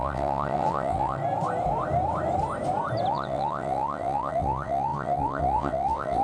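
Vehicle siren sounding a fast, repeating rising whoop, about three a second, over the low rumble of truck engines in a military convoy.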